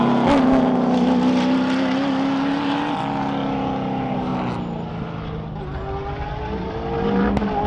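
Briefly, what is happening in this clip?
Two sports sedan race cars' engines at racing speed.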